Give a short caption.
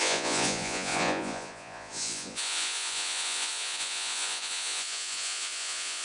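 Sheet-steel pan being handled and worked.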